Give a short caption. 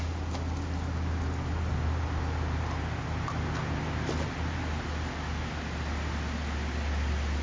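Sharp cracks of a sword blade slicing through plastic water bottles.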